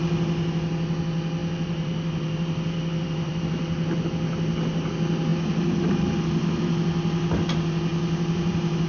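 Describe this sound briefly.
Rear-loader garbage truck running while stopped, giving a steady hum.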